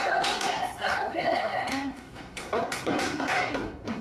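Several people clapping their hands along in a loose rhythm, with voices chanting between the claps.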